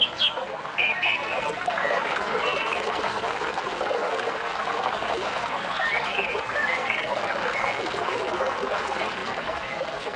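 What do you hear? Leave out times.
Creek water running steadily.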